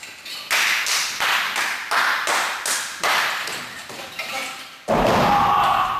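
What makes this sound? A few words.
wrestling ring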